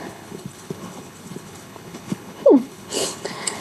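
A quiet room with faint rustling and small handling clicks, and one short falling "hmm" from a girl about two and a half seconds in.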